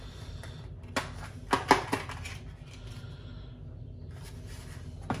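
Cardboard packaging and small parts being handled on a wooden chopping board: a run of light knocks and clicks a little after a second in, and another brief clatter near the end.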